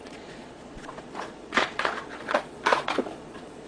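Cats batting and biting at loose small brass rifle cartridges and their box: a quick run of about six sharp clicks and scrapes, starting about a second in and stopping a little after three seconds.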